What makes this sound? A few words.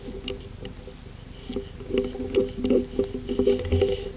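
rustling brush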